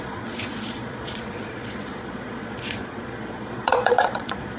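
A few faint handling ticks, then near the end a quick cluster of clinks with a short ringing, as something knocks against a mixing bowl.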